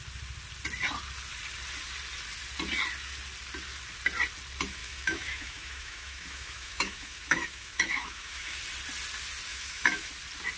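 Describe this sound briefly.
Chopped tomatoes, onion and curry leaves sizzling steadily in hot oil in a frying pan, the tempering for an aubergine bharit being fried.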